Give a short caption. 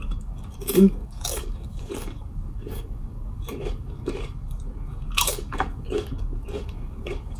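Crunchy tortilla chips dipped in cheese sauce being bitten and chewed: a run of sharp crunches with steady chewing between them.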